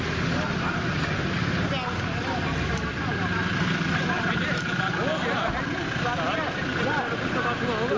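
Engines of SUVs running as they pull slowly past close by: a steady low rumble that is strongest through the first five seconds or so. Several voices chatter over it throughout.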